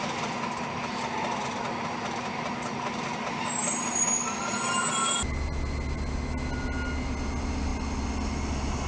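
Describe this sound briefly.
Train running sounds in three abruptly joined sections.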